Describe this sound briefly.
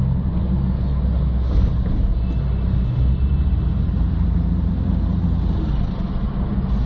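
Steady engine and road noise of a car in city traffic, heard from inside the moving car.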